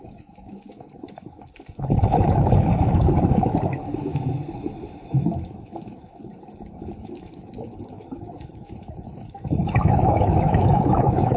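Scuba diver's regulator exhaust bubbles heard underwater: two long exhalations of bubbling, about 1.5 seconds in and again about 9.5 seconds in, with quieter crackling in between.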